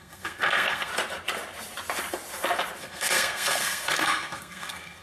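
Packaging of a repair kit's tool packet rustling and clicking as it is opened by hand, with a few louder rustles about a second in and again around three to four seconds in.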